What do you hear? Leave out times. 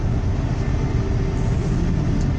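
Class 360/2 electric multiple unit running, heard from inside the carriage: a steady low rumble with a faint whine.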